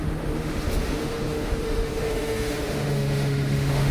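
Waves washing on a lake beach and wind buffeting the microphone, with a steady low hum of several held tones beneath.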